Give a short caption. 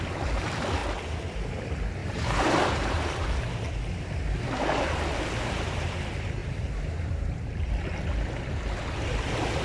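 Sea surf.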